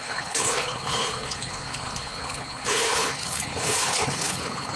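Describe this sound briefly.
Drinking-fountain water splashing against a man's mouth as he drinks straight from the stream.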